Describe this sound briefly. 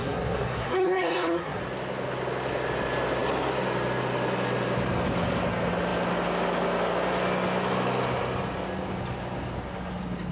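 Diesel semi tractor running as it pulls a 53-foot trailer away through the yard.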